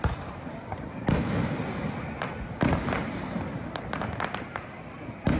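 Fireworks display: shells bursting overhead in sharp bangs, the loudest about one, two and a half, and five seconds in, with smaller scattered cracks between them and a low rumble throughout.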